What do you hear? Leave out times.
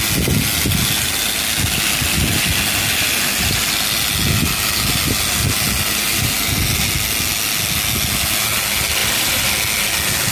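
Battery-powered Fisher-Price TrackMaster Thomas toy engine running on plastic track pulling two coaches.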